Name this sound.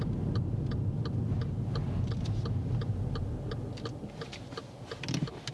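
car indicator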